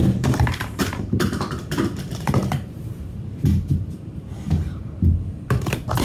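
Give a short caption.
Plastic sport-stacking cups clacking as they are stacked up and down on a mat, in bursts of rapid clicks with short pauses between them.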